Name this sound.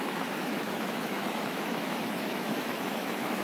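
rain and river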